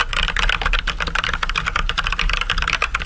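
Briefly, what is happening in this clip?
Steady normal-speed typing on an Archon AK87 hot-swap mechanical keyboard fitted with unlubed Everglide Red 67g linear switches with switch films and white PBT keycaps: a dense, continuous stream of key clacks.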